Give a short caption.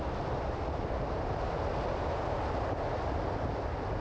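Car driving at a steady pace: continuous tyre and wind noise with no distinct events.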